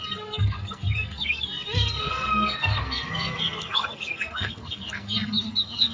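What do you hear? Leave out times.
Farmyard flock of Muscovy ducklings and chickens: many high, short peeps overlapping in a constant chorus, with clucking mixed in.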